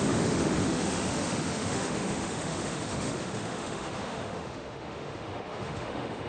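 Wind rushing over a helmet camera's microphone as a skydiver's parachute canopy glides in low to land, the rush easing off gradually as the canopy slows.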